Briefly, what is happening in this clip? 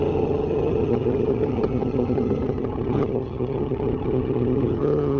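Kawasaki Z900RS inline-four through a Misty Kintaro short-pipe aftermarket muffler, heard from the rider's seat while riding. The exhaust note climbs as the bike accelerates and drops sharply at each upshift.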